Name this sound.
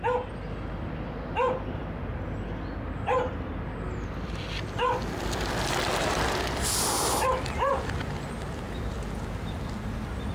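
dog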